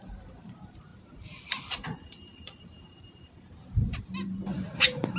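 Mostly near silence with a few faint clicks and a faint thin tone in the middle; near the end a couple of soft, short chirps from a Java sparrow.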